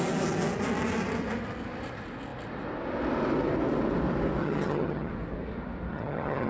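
Jet noise from a Eurofighter Typhoon's twin EJ200 turbofan engines in afterburner, a loud rushing noise as the jet climbs away. It eases about two seconds in and swells again around four seconds and near the end.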